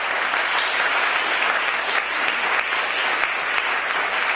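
Audience applauding, a dense, steady clapping, louder than the talk before it.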